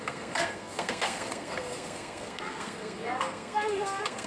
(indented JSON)
{
  "title": "shop, crying, Lasnamae, Tallinn",
  "date": "2011-04-18 08:17:00",
  "description": "shop, cash register, crying, Lasnamae",
  "latitude": "59.44",
  "longitude": "24.87",
  "altitude": "45",
  "timezone": "Europe/Tallinn"
}